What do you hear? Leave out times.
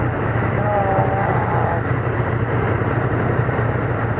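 Yamaha FZ-09's three-cylinder engine idling steadily while the motorcycle waits at a stop.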